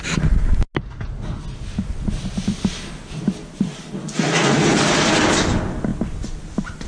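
Hands handling furnace gas-valve parts and fittings: scattered light clicks and knocks, a sharper knock about half a second in, and a longer rustling scrape from about four to six seconds in.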